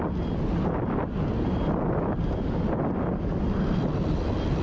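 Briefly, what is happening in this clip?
Steady wind noise buffeting the handlebar camera's microphone while riding at road speed, gusting up and down throughout.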